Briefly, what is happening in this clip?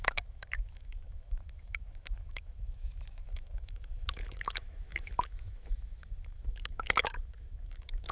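Pool water splashing and sloshing as a dog goes in and swims, heard from a camera strapped to its back, over a steady low rumble on the microphone.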